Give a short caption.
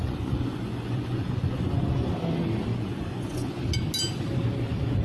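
Wrench on a long extension tightening the diesel fuel injection pump's mounting bolts.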